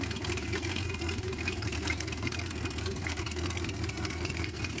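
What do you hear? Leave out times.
MerCruiser 188's Ford 5.0 V8 marine engine idling steadily, running well.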